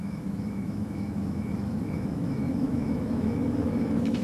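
Low, steady rumble of a vehicle's engine heard from inside the cab, swelling toward the middle and easing near the end.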